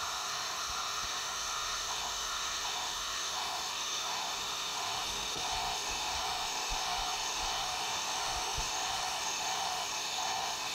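Steady whir of a small electric motor, the motorized display turntable turning, with a slight regular waver in pitch.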